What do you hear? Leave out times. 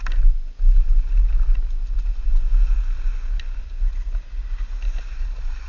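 Skis sliding and scraping on packed snow during a downhill run, with wind rushing over the camera microphone.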